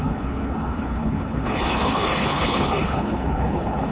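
A soft hiss lasting about a second and a half, over faint room noise.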